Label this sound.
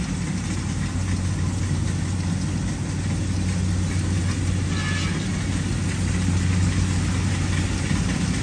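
combine harvester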